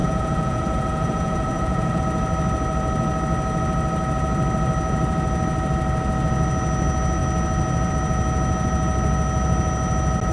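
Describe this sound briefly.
Helicopter noise heard from aboard: a steady, dense rotor rumble with several high whining engine tones held at one pitch.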